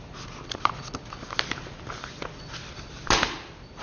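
Sheets of script paper handled close to a clip-on microphone: scattered small rustles and clicks, then one sharp, loud knock about three seconds in.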